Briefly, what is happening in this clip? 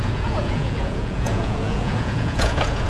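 City street ambience heard from a moving bicycle: a steady low rumble of wind and road noise with car traffic, and voices of people on the street.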